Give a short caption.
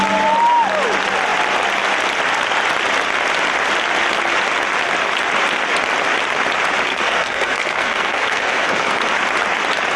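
Audience applauding steadily.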